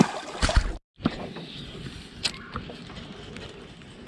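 Largemouth bass released back into the pond, splashing at the surface for about a second. The sound then cuts off abruptly and gives way to faint background noise with one sharp click.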